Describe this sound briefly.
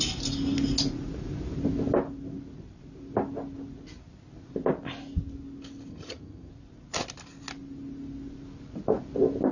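Hands arranging cheese slices on a sandwich in a parchment-lined air fryer basket: scattered light taps, clicks and paper rustles against the basket, over a faint hum that keeps breaking off.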